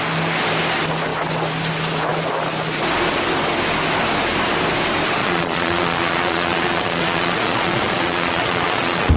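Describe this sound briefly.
Torrential rain hissing steadily over harbour water, with a faint low engine hum from passing boats at times.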